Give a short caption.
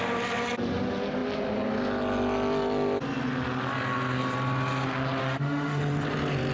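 Super GT race cars passing one after another at racing speed, their engines running hard without a break.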